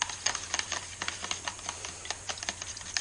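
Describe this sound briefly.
Twisted-wire stir stick clicking against the sides of a plastic tub while stirring a thin oily liquid finish.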